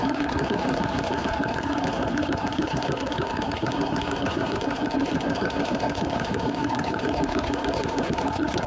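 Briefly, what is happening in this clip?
Electric domestic sewing machine stitching a seam.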